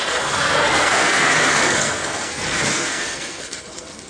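A vehicle passing: a rush of noise that swells over the first second, stays loudest for about a second, then fades away toward the end.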